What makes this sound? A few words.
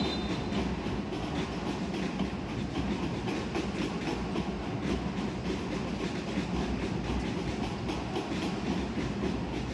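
crowd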